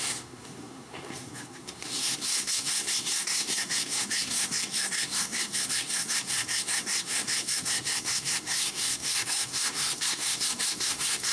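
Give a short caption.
Sandpaper rubbed by hand along a forest red gum didgeridoo in quick, even back-and-forth strokes.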